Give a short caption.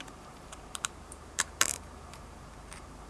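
Light clicks and ticks of tiny screws and a thin carbon-fibre frame plate being handled as the screws are pushed through the plate by hand.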